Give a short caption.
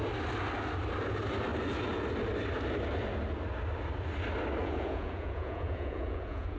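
Boeing 737's twin turbofan engines at takeoff power during the takeoff roll: a loud, steady rushing noise with a deep rumble underneath.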